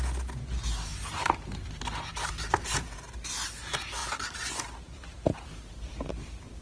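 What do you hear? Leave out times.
Pages of a paperback booklet being turned by hand: soft paper rustling and sliding in several bursts, with a few small sharp ticks.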